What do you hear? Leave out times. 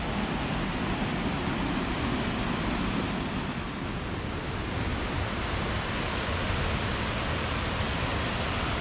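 A waterfall rushing.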